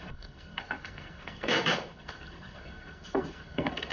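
A series of sharp clicks and knocks from a plastic power strip and plug being handled on an amplifier's metal lid, the loudest a close pair about one and a half seconds in, with a cluster of clicks near the end as the plug is pushed into the strip.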